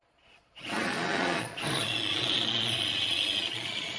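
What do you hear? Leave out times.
Stepper motors of an APSX Spyder desktop CNC mill whining steadily as the gantry is jogged from the handwheel pendant.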